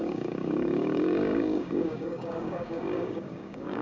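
Enduro motorcycle engine running hard as the bike is ridden across a dirt track, a steady droning tone that fades away after about two seconds.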